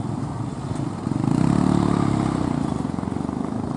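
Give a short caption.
Motorcycles and other road vehicles crossing a railway level crossing.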